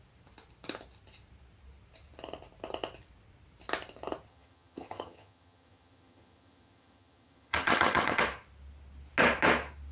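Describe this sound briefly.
Metal spoon scraping and clicking lightly in a plastic jar of baking powder.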